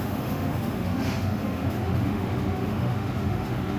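Commercial kitchen extraction hood fan running with a steady low rumble.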